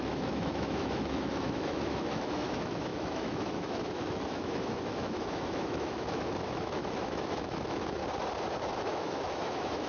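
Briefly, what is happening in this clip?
Onboard sound of a Kawasaki ZX-10RR inline-four superbike at speed on track: a steady rush of wind over the microphone, with the engine note faintly rising and falling underneath as the rider works through the revs.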